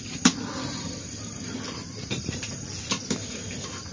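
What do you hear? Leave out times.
A long metal spatula scraping and knocking against a wide metal pan as milk is stirred, giving a few sharp clicks over a low steady hiss. Crickets chirp faintly in the background.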